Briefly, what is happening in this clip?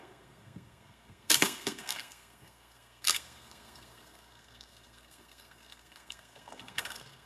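A chain-reaction contraption running: a series of sharp knocks and clicks as small objects strike and trip one another, about eight in all at irregular spacing.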